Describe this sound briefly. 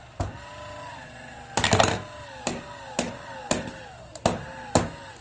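Football coin-bank toy's kicker mechanism cycling over and over.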